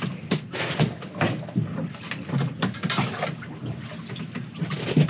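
Water lapping and slapping against the hull of a drifting boat in a series of irregular short splashes.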